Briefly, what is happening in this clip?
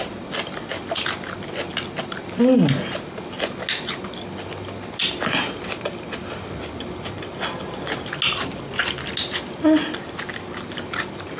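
A person chewing and biting raw orange bell pepper strips dipped in ranch dressing.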